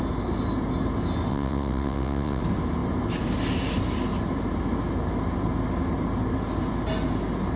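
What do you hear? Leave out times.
Automatic car wash machinery running, heard from inside the car: a steady low rumble with a constant hum.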